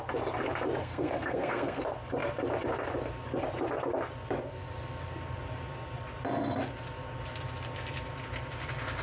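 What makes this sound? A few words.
kitchen clatter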